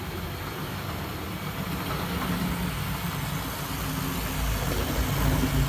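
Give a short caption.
OO gauge model train running on the track.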